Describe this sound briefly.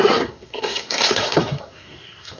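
Mouth sounds of eating and drinking.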